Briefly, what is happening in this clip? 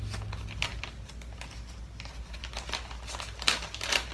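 Clear plastic bag of dried herb crinkling and crackling in irregular bursts as it is handled and opened.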